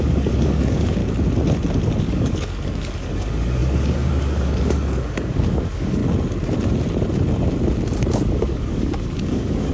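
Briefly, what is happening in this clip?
A vehicle running as it is driven, with a steady low engine drone and wind buffeting the microphone.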